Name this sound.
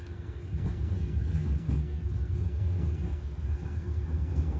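tram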